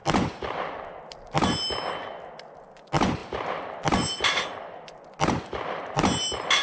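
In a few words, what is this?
pistol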